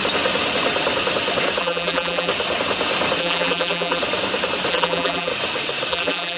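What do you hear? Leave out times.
Metal lathe running while a twist drill fed from the tailstock drills into the spinning workpiece, a pilot hole one size under 3/8 inch for a model steam engine cylinder. It makes a steady machining noise with a high whine that comes and goes.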